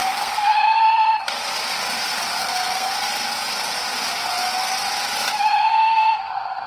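Toy RC stunt car's electric motors and gears whirring as it spins, with a whine that rises in pitch, breaks off about a second in, and rises again until near the end.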